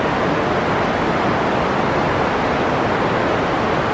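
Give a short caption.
Steady rushing hiss of steam and gas jetting from the Pisciarelli fumarole vent, even and unchanging, with no breaks.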